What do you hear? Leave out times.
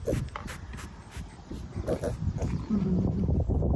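A farm animal making several short calls over rustling.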